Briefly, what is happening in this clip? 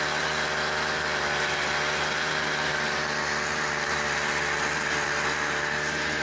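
Sky 2.5 HP two-stroke outboard motor running steadily while its propeller turns, with a loud noise from the drive that the owner blames on a rusty drive shaft and, he guesses, rusty bearings.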